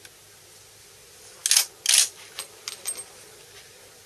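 Schmidt-Rubin straight-pull rifle bolt being worked: two sharp metallic clacks about half a second apart as the bolt is drawn back and pushed home, followed by a few lighter clicks.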